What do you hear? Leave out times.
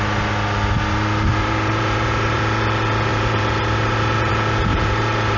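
Car engine idling steadily under its open hood while it charges a semi truck's dead batteries through jumper cables.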